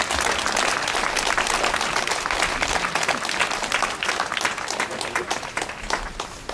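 Crowd applauding: dense clapping that thins out and fades away near the end.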